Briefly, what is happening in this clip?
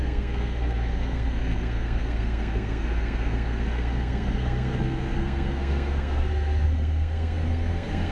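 A diesel bus engine running, a steady low drone with no breaks.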